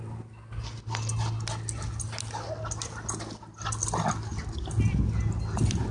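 Two dogs, a husky and a German Shorthaired Pointer, play-fighting: brief whimpers and yips amid scuffling, over a steady low hum.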